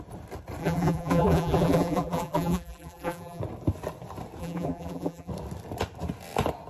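Irregular knocks and clatter from hands handling things on a table close to the microphone.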